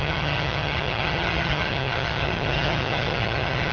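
Container freight train rolling past, a steady rumble of wheels on the rails.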